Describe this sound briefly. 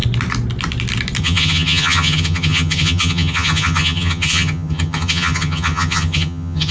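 Typing test on a Singa RAT Unikorn 60% mechanical keyboard with vintage Cherry MX Black linear switches on an aluminium half plate and GMK keycaps.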